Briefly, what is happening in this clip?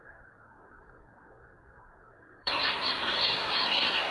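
Outdoor ambience from a trail camera.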